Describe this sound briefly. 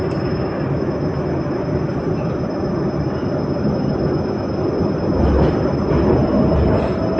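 Inside a moving passenger train: steady rumble and rail noise, with a thin whine that slowly rises in pitch throughout.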